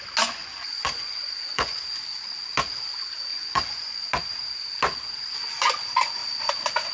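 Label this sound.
chopping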